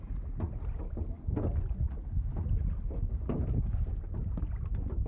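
Wind blowing hard on the microphone, with irregular rustles and knocks as a gill net is fed out over the side of a small metal boat.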